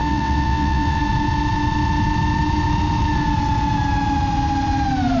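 GEPRC Mark 5 FPV quadcopter's brushless motors and propellers whining at a steady high pitch, over wind rush on the onboard microphone. Near the end the pitch drops sharply as the throttle is cut.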